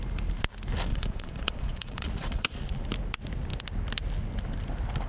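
Campfire of wood blocks burning in a steel fire ring, crackling with irregular sharp pops over a steady low rumble.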